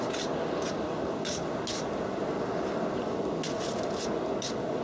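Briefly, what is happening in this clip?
Steady rushing of a coal forge's fire under forced air from its squirrel-cage blower.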